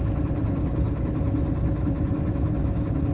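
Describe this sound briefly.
Nissan Diesel Space Runner RA city bus's diesel engine idling steadily, heard from inside the bus, with a few faint clicks.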